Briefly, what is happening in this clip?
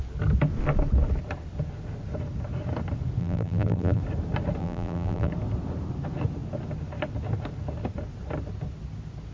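Handling noise at a car's side mirror: scattered scrapes, clicks and rustles as hands work the mirror glass and a paper picture.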